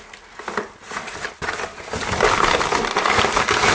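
A mailing package crinkling and rustling as it is torn open and rummaged through by hand, getting louder and busier about one and a half seconds in.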